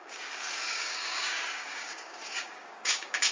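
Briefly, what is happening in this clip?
A freshly sharpened D2 steel knife blade slicing through a sheet of catalogue paper, testing the edge.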